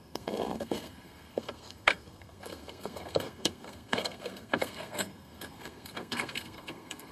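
Irregular light clicks and rustling from handling inside a truck cab with the engine off, with one sharp click about two seconds in as the loudest sound.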